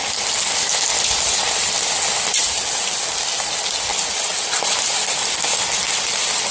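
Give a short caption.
Fish sizzling on a hot griddle, with a couple of sharp pops.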